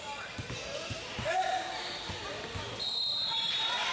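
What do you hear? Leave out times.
Youth basketball game sounds in a large gym: a basketball bouncing on the hardwood floor under players' and spectators' voices.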